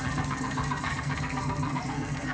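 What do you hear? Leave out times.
Fishing boat's engine running steadily at an even speed, a constant low hum.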